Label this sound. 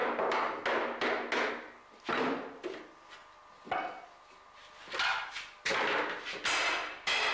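hammer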